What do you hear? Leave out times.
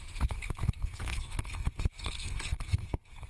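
Wind buffeting a GoPro microphone as a downhill mountain bike rides fast over a gravel track, with the tyres crunching and the bike clattering over bumps.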